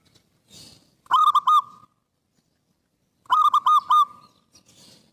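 Zebra dove (perkutut) cooing: two phrases, each a quick run of about four clipped notes ending in a short held note, the second phrase about two seconds after the first.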